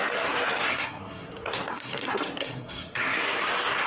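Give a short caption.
Crushed stone (gitti) being dropped into a pan of dry sand and cement and stirred in by hand. It makes a gritty rattling in a few bursts, with some sharp clicks of single stones landing.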